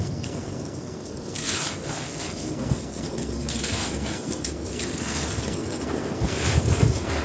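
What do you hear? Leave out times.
Hands crushing soft, dry cement-powder balls.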